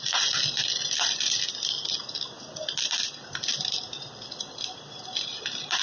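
Chopped onion pieces sprinkled by hand onto pav bhaji–topped bread slices on an iron griddle: faint scattered light patters and rustles.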